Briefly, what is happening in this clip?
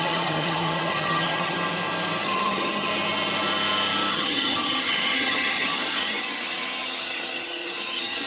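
A power tool running steadily as it cuts through material.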